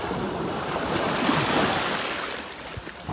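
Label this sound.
ocean waves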